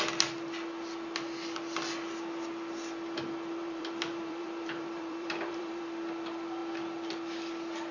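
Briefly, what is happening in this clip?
A4 flatbed inkjet printer: a steady low hum with scattered light clicks as USB flash drives are set on its tray.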